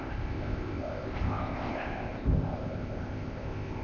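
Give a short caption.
Vehicle engines running on a ferry's enclosed steel car deck as cars and trucks drive off, a steady rumble with voices in the background.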